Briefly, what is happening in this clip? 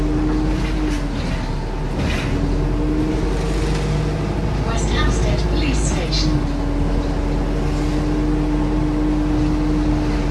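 Inside a Volvo B5LH hybrid double-decker bus on the move: a low drivetrain rumble with a steady pitched whine that cuts out and comes back a few times.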